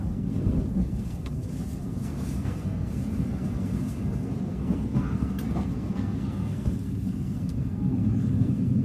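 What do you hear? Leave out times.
Steady low rumble of a moving passenger train carriage running on the rails, heard from inside the carriage.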